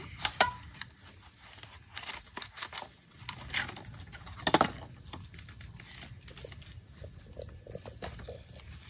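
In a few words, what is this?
packaging handling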